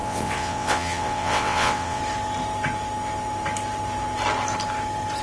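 Small, scattered ticks and clicks of steel tweezers working tiny surface-mount parts on a motherboard, over a steady electrical hum with a thin, high whine.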